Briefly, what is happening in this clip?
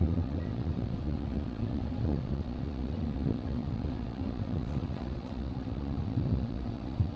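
JR Kyushu 813 series electric train pulling away.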